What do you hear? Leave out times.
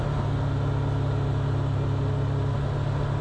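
Steady low vehicle rumble, even in level.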